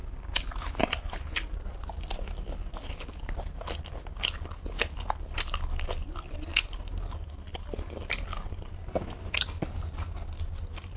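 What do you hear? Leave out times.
A person eating rice with mutton head curry close to the microphone: chewing, with frequent short, sharp crunchy clicks.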